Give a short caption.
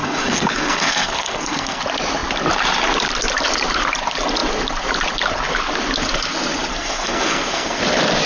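Water sloshing and swirling in a gold pan while small stones rattle and scrape against it, as a gravel sample is washed down to look for gold.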